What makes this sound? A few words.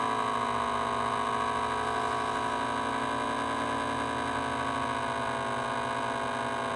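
vacuum cleaner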